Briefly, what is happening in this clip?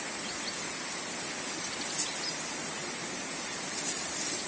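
Steady rushing of a fast mountain stream tumbling over rocks.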